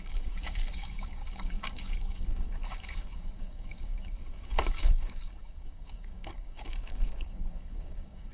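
Water splashing and trickling at the side of a kayak as a hooked fish is grabbed at the surface and lifted out by hand: irregular splashes, several a few seconds apart, over a low steady rumble on the microphone.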